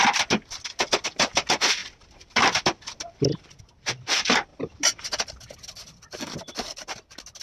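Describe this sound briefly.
Spade scraping and scooping sand-cement mortar from a heap into a pan.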